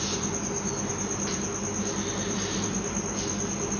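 A cricket trilling steadily: a faint, continuous high-pitched pulsing trill.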